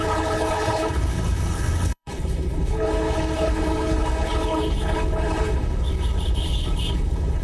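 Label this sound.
train horn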